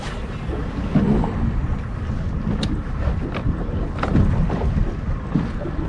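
Wind buffeting the microphone and water noise aboard a small fishing boat, with several short clicks and knocks.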